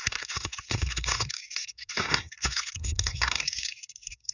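Hot Wheels plastic blister pack and its cardboard card being torn and crinkled open by hand: a dense run of crackles and rips with a few handling bumps, thinning out about four seconds in.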